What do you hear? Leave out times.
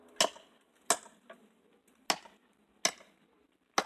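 A heavy custom butcher/camp machete chopping into a wooden 2x6 board.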